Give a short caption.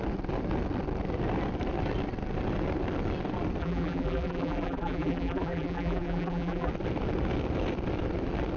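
New York City Subway 4 train running at speed through a tunnel, heard from inside the car: a loud, steady rumble of wheels on rails that does not let up.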